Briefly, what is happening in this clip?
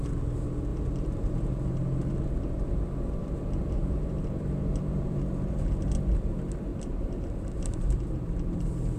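A car's engine and tyre noise, heard from inside the cabin while driving: a steady low rumble whose engine note drifts gently up and down.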